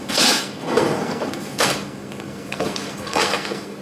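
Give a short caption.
Plastic cable ties being pulled tight through wire mesh and a plastic bucket rim, giving about five short zipping rasps, with handling of the mesh in between.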